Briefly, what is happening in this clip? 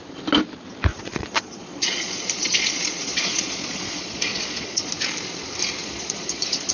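A metal spoon clinks and knocks against a steel frying pan and bowl as fried fritters are lifted out.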